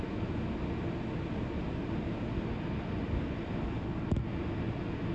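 R62 subway car running through a tunnel: a steady rumble of wheels on rail with a faint hum, and one sharp clack about four seconds in.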